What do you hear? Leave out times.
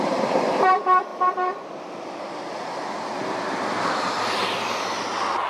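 Lorries passing on the road.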